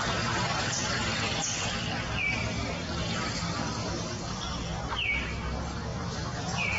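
Birds calling: two sharp high chirps, then several short falling calls every second or two, over a steady background hiss.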